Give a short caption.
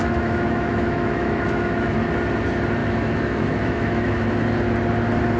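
Scania K230UB city bus's engine and ZF automatic gearbox heard from inside the cabin while driving.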